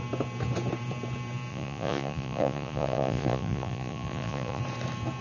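A cardboard product box being handled and opened: soft scrapes, taps and rustles of the cardboard, busiest in the middle, over a steady low hum.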